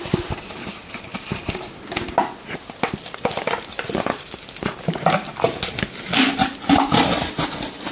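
Foil seal being peeled off the top of a Lay's chip canister close to the microphone: scattered crinkling and small ticks, with one loud sharp tearing snap about six seconds in.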